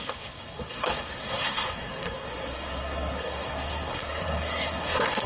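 Scattered knocks and clicks of car parts and tools being handled during a front-mount intercooler fitting. There is one loud sharp knock about a second in and a small cluster near the end, over a low steady hum.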